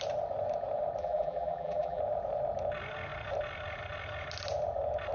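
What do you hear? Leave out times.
Huina RC toy excavator's electric motors and plastic gears running with a steady whine as the boom and arm move.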